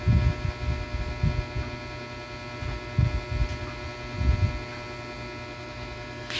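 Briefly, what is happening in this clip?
A steady electrical hum made of several thin steady tones.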